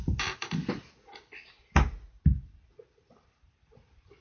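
Objects being handled on a tabletop: a short run of quick scuffing and rattling noises in the first second, then two sharp knocks about half a second apart.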